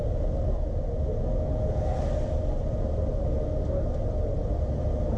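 Mercedes-Benz O405NÜ bus under way, its engine and road noise running steadily and strongest in the deep bass, with a brief hiss about two seconds in.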